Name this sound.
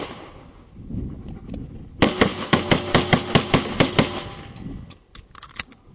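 pistol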